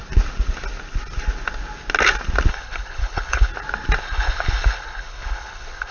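Mountain bike ridden fast over a rough dirt forest trail: a rumble of bumps with many small knocks and rattles from the bike and camera mount. A loud sharp crack or scrape comes about two seconds in and another near the end.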